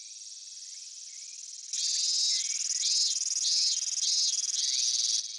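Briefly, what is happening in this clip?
Cicadas singing as a summer-heat effect.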